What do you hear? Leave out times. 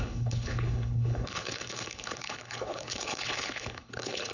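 Kitchen handling sounds: dishes and utensils clinking and paper crinkling, scattered clicks and rustles.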